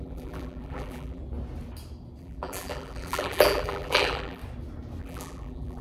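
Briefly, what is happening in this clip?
Engine wiring harness being plugged in by hand.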